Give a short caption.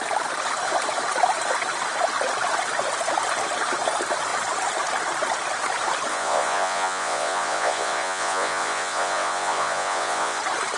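Small mountain stream running in a thin sheet down a sloping rock slab: a steady rushing trickle of water.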